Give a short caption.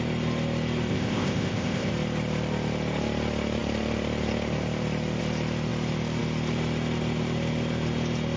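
Small engine of a rice harvester running steadily, its pitch shifting slightly now and then.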